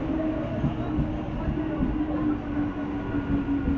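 EMU local train moving slowly alongside the platform: a steady hum over a continuous low rumble with light irregular clatter from the wheels.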